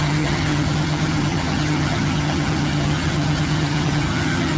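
Suzuki Jimny off-road 4x4 engine idling with a steady low hum.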